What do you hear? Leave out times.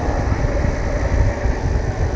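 Mountain bike rolling fast downhill on asphalt: wind rumbling on the microphone, with a steady tyre hum.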